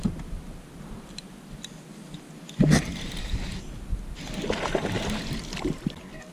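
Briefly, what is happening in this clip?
Rod and baitcasting reel handled in a boat.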